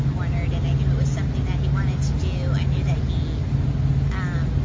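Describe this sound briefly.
A woman talking at length over a steady low hum.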